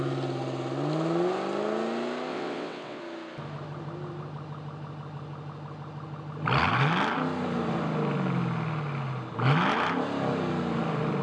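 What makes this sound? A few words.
car exhaust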